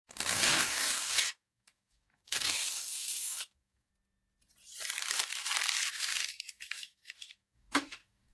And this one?
tearing and discarding paper
the recording of a tearing paper, turning it into a paper ball and discarding it in a plastic bucket.
recorded with a SF-666 condenser microphone
edited with adobe audition 2018
discarding, paper, ripping, trash